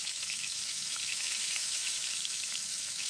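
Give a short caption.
Flour-dredged chicken pieces frying in a stainless-steel sauté pan: a steady, gentle sizzle with fine crackling as the chicken browns slowly.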